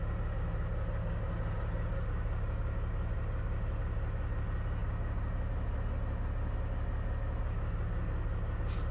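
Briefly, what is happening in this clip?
Caterpillar C15 diesel engine of a Peterbilt 379 running steadily, heard from inside the cab.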